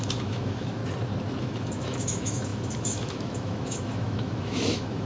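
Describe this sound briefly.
Close chewing and crunching of a saltine cracker, with scattered light clicks and clinks, over the steady low hum of a room air conditioner.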